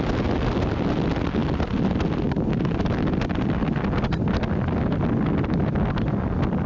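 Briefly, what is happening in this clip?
Honda CRF450RL's single-cylinder four-stroke engine running at speed on a sandy track, with heavy wind noise on the helmet-mounted microphone and scattered ticks.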